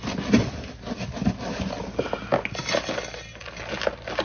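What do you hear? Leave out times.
Metal scoop scraping and digging through crumbled, clumpy fertilizer spike powder in a cardboard box. The powder pours into a plastic tub in an irregular run of small crunches and scrapes.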